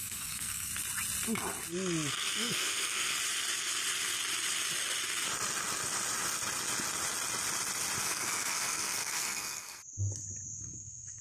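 Corn, vegetables and sardines frying in hot oil in a wok over a wood campfire: a loud steady sizzle that swells about one and a half seconds in and drops away near the end. After it, a steady high insect trill, crickets.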